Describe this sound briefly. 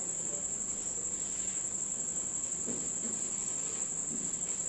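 A steady high-pitched trill runs throughout. Over it come a few faint strokes of a marker writing on a whiteboard.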